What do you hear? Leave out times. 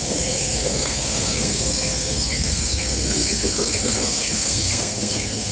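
Chicken drumsticks sizzling on a barbecue grill grate.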